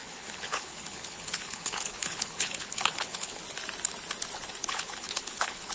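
Lambari fish deep-frying hard in hot oil in a pan over a wood fire: a steady sizzle with frequent sharp crackles and pops.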